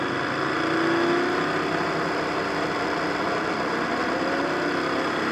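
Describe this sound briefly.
Ducati 1098 L-twin engine, heard onboard.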